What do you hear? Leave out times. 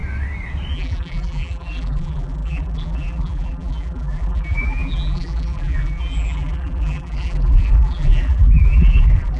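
Small birds chirping and twittering on and off over a steady low rumble.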